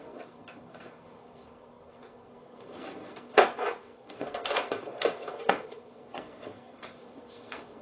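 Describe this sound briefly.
Knocks and clatter of a plastic Swingline paper trimmer being lifted off a cutting mat and moved aside.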